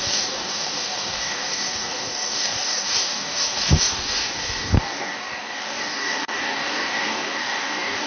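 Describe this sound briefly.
Kam KHM800 haze machine running.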